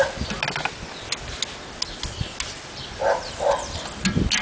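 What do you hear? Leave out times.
Metal clinks and clicks of a socket and extension bar on the drive-axle bolt as it is threaded into the rear wheel hub, with a few sharp knocks.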